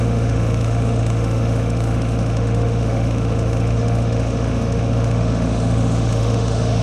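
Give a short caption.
Motorboat engine running steadily.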